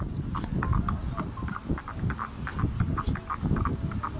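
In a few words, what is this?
nursing puppies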